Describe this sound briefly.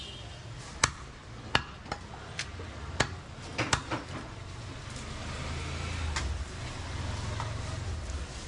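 Butcher's cleaver chopping goat meat on a wooden log block.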